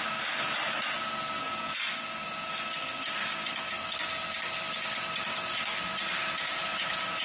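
Shop press fitting a bearing into a heated rotary-engine rotor: a steady whine and hum with many small metallic clicks and ticks.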